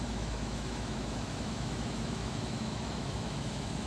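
Diesel engine of a Hino Dutro sand dump truck running steadily as it approaches on a gravel road, with motorcycle engines mixed in.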